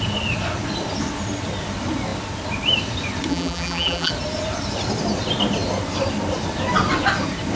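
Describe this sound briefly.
Small birds chirping in short, scattered calls, with a low background rumble.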